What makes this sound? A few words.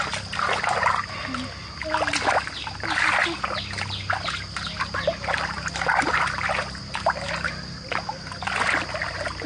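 water splashing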